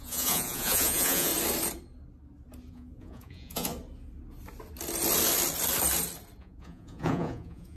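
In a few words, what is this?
knitting machine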